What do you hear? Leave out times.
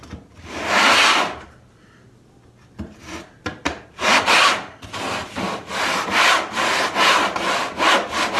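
Hand backsaw cutting into a thick walnut board in bouts of quick back-and-forth strokes.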